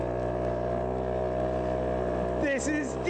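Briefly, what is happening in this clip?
Two-stroke 134cc engine of a tracked ski-propulsion unit running steadily under load as it pushes a skier through deep, heavy snow.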